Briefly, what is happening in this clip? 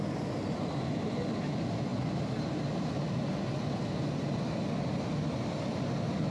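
Blower of an MF-300U multi-tensioning garment finisher running steadily, pushing air through a long-sleeve shirt clamped on the form during a finishing cycle. It is a loud, even rush of air.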